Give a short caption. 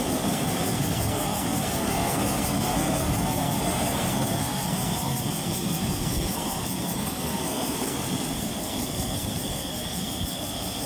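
Small ocean waves breaking and washing in over rocks and sand in a continuous surf wash, swelling and easing as each wave runs in.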